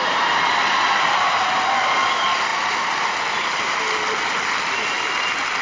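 Large live audience laughing: a dense wave of crowd laughter that swells within the first second and slowly dies away.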